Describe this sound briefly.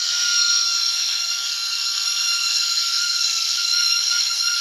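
A 1970s Japanese battery-operated tin toy bus running, its small electric motor and gearing giving a steady, high-pitched whine.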